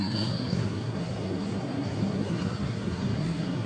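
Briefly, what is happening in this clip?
Loud outdoor street noise from a phone microphone: a steady heavy rumble.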